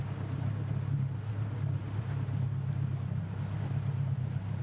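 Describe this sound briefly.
Motor launch engine running steadily under way, with water wash and wind noise on the microphone.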